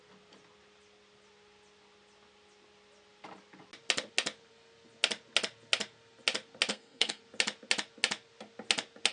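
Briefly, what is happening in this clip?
Pipe clamps being adjusted and tightened on a glued pine frame.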